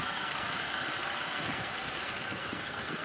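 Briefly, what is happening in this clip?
Steady hum of an idling engine, with soft irregular crunching and chewing from a hippo feeding on an impala carcass.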